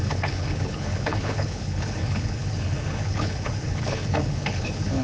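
Light, irregular metallic clicks and taps from hand work on an excavator's track roller and its bolts, over a steady low hum.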